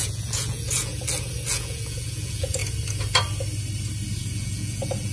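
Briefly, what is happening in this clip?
Scattered metallic clicks and clinks of hand work on a rear drum brake assembly while the parking brake cable is being removed.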